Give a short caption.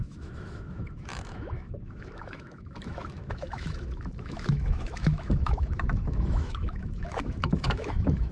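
Water splashing beside a plastic fishing kayak as a hooked ono (wahoo) thrashes at the surface and is gaffed, with scattered knocks and clicks of gear against the hull and wind rumbling on the microphone.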